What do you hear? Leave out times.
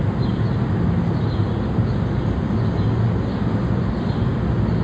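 NJ Transit MultiLevel commuter train pulling into the station.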